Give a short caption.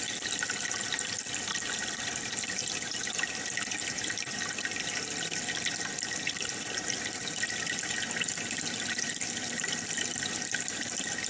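Aquarium filter outlet bubbling steadily in the tank, a constant stream of air bubbles churning the water.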